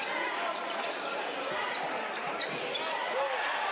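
Live sound of a college basketball game in an arena: crowd noise, with the ball bouncing and short squeaks from sneakers on the hardwood court.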